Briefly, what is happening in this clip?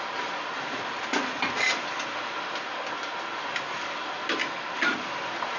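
Metal camping cookware being handled on a table: a small kettle and a nested pot set clinking and knocking.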